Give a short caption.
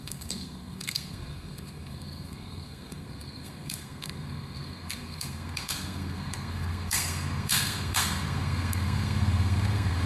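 Sharp plastic clicks and snaps of a Samsung phone's housing being pressed and clipped back together by hand. About a dozen scattered clicks.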